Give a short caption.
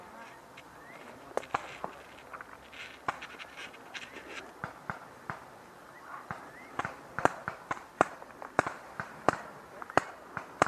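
Footsteps of a person walking.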